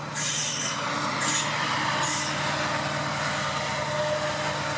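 Class 68 diesel-electric locomotive's Caterpillar V16 engine running with a steady drone as it draws slowly past along the platform. Three short hisses come in the first two and a half seconds.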